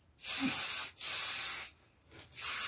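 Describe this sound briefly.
Aerosol spray-paint can spraying a lamp shade in about six separate bursts of hiss, with short silent gaps between them.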